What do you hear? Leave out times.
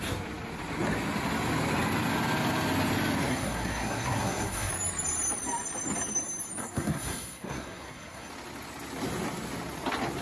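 Diesel automated side-loader garbage truck at work: the engine revs as the side arm lifts and dumps carts.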